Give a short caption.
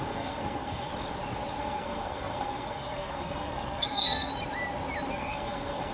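European robin singing.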